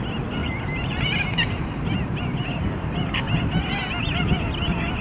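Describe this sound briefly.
Many birds calling at once in a continuous chorus, over a low steady rumble.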